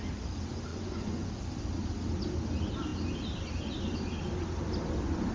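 Countryside ambience: a steady low rumble with short, scattered bird chirps, and a brief flurry of chirps about two and a half seconds in.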